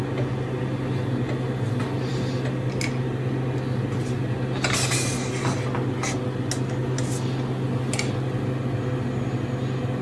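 A steady low hum with a few faint, scattered clicks and taps.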